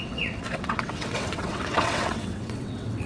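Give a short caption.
Chunks of beef and cow leg tipped from a plastic colander into a wok of boiling water.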